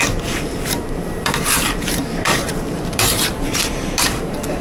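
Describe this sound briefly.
Scattered clinks and taps on a steel table as gloved hands fold a mass of hot green hard candy over on itself.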